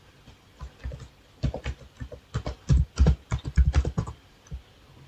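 Computer keyboard keys clicking as a word is typed: a quick run of about a dozen keystrokes that starts about one and a half seconds in and stops a little after four seconds.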